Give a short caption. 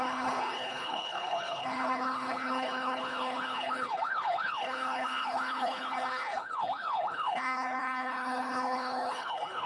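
Motorcade escort sirens, several sounding at once.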